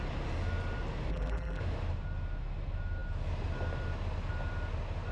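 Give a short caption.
Semi truck reversing: a backup alarm beeping in a steady series over the low rumble of the diesel engine.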